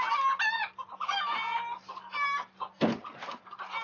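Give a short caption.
A flock of chickens clucking continuously, many short calls overlapping.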